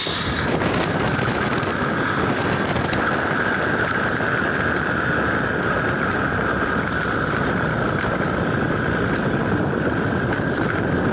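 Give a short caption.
Motorcycle riding over a stone-block paved road: continuous engine and road noise, with wind buffeting the microphone.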